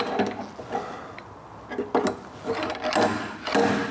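Slide hammer hooked into the steel front grille panel of a Mini Moke, its sliding weight clanking against the stop to pull the panel outward. A few lighter knocks, then two sharp metallic clanks about half a second apart near the end.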